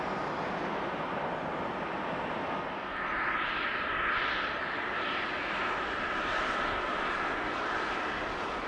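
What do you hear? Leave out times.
Jet engines of an Airbus A320 airliner running on the ground, a steady hiss.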